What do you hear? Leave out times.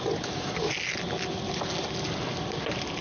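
A small boat's motor running steadily, with scattered knocks and clicks as a gill net is hauled in and fish are picked out.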